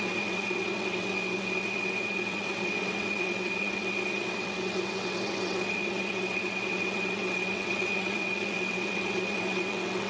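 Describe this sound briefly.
Metal lathe starting up and running steadily while the tool takes a light clean-up cut on the inside edge of a steel plate.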